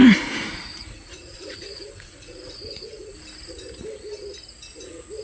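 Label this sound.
tree branch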